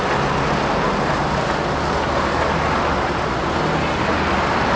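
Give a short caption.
Steady road-traffic and engine noise.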